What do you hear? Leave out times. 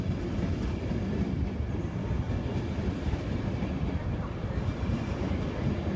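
InterCity 225 electric train pulling away past the platform, its Mark 4 coaches rolling by with a steady rumble.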